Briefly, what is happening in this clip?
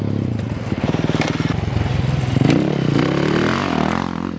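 Dirt bike engine revving up and down as it is ridden over dirt trails, its pitch rising and falling with the throttle. The engine sound breaks off abruptly a few times.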